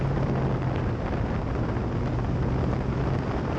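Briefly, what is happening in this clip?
Kawasaki ZX-14R's inline-four engine running under way.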